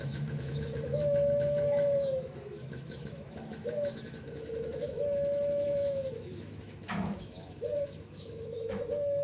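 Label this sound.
dove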